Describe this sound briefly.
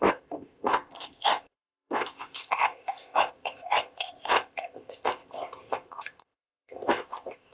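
Close-miked chewing of raw beef liver wrapped with raw beef omasum: a dense run of crunchy mouth clicks and smacks from the omasum.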